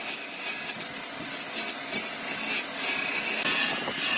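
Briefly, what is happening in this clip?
A tool scraping and rasping against wood in repeated, irregular strokes.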